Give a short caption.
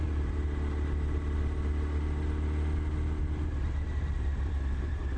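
Motorcycle engine running under way with wind noise; its pitch dips and rises a few times as the speed changes.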